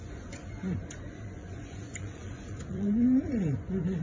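A man making wordless, closed-mouth vocal sounds while chewing food: a short falling one about a second in, then a longer, louder one near the end that rises and then falls in pitch. A few faint clicks come in between.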